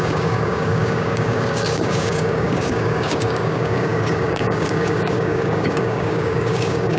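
Cummins 6BT5.9 straight-six diesel engine of an enclosed towable screw air compressor, running steadily at raised warm-up speed with the compressor not yet on load, a fairly quiet hum through its closed sound-proofed canopy. A few light clicks from a cardboard box being handled close by.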